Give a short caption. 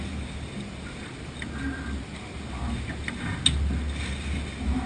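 Sailing yacht moving through the water.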